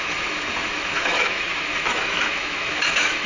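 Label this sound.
stir-frying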